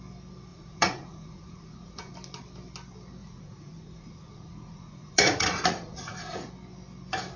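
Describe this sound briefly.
Stainless steel pot knocking and clinking against the gas stove grate as it is tilted and handled: a few single sharp knocks spaced well apart.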